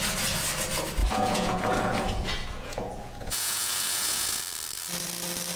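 Steel being scraped and rasped with a hand-held tool in rapid, irregular strokes, cutting off about three seconds in to the steady crackling hiss of a MIG welding arc on steel plate. A steady low hum joins the welding noise near the end.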